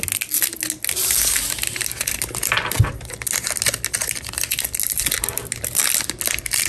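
Foil wrapper of a Pokémon trading-card booster pack crinkling and tearing as it is handled and torn open: a dense run of crackles, loudest about five and a half seconds in.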